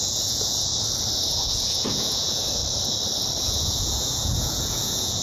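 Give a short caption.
Chorus of cicadas, a steady high-pitched drone that does not let up, with a couple of faint knocks.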